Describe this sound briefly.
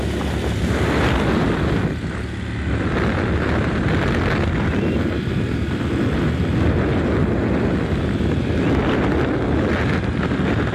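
Riding on a motorcycle: wind buffeting the microphone over the motorcycle engine running.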